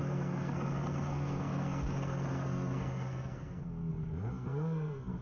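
Snowmobile engine running steadily at trail speed, heard from the rider's seat. About three and a half seconds in it gives way to a quieter idling engine with one short rev that rises and falls.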